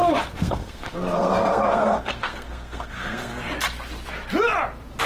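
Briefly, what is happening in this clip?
Short shouts and grunts from actors in playback of fight-rehearsal footage.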